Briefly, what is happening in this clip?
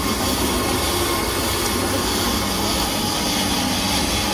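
Radio-controlled model excavator working: a faint motor whine that rises and falls in pitch as it moves, over a steady hiss.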